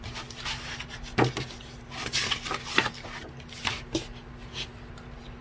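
Paperback picture-book page being turned by hand: soft paper rustling and sliding, with a few light clicks and taps from handling the pages.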